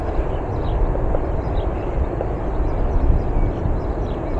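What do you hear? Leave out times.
Small birds chirping over and over, short high calls scattered through, against a steady low rushing noise.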